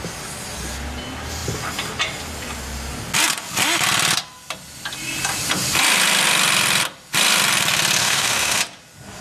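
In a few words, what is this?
impact wrench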